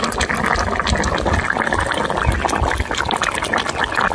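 Buffalo meat stew boiling in a large metal kadai over a wood fire: a steady bubbling made of many small pops.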